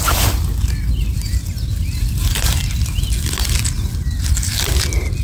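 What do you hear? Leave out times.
Dandelion stems snapping as the flowers are plucked by hand.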